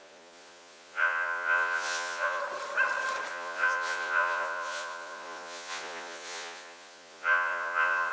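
Hunting laika (West Siberian Laika) barking repeatedly: a run of barks about every half second to second, a short lull, then another run starting about seven and a half seconds in.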